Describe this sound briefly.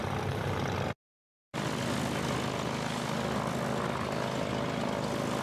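Light single-engine propeller plane's engine droning as it comes in low and passes. After a cut, a pickup truck converted into an airplane tug runs steadily as it drives by.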